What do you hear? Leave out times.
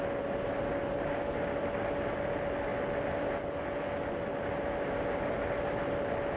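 Electric motor and propeller of a Mini Drak FPV plane, heard from the onboard camera: a steady whine over constant wind rush.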